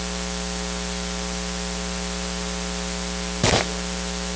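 Steady electrical mains hum with a faint static hiss from the sound system. One short, louder sound breaks in about three and a half seconds in.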